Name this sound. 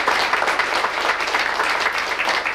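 applause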